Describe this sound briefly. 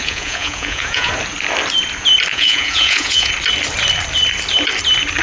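Small birds chirping.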